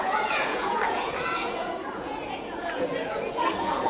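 Many children's voices chattering and calling over one another at once, a general hubbub with no single voice standing out.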